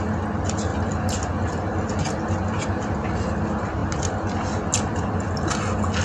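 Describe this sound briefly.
Eating by hand.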